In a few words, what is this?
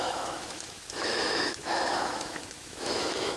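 breathing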